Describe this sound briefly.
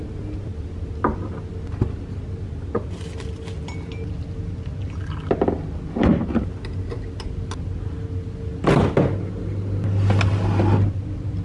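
Kitchen clatter: a dishwasher drawer pulled open, crockery clinking, and a metal teaspoon clinking against a sugar pot and a ceramic mug while stirring. Scattered sharp clinks and knocks.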